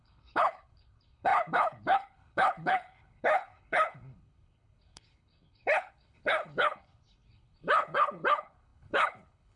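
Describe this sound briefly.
A small curly-coated white dog barking repeatedly, in quick runs of two or three sharp barks with short pauses between.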